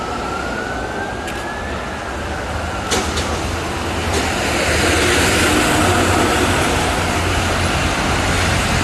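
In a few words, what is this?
road traffic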